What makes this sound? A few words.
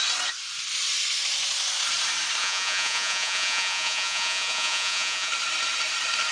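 angle grinder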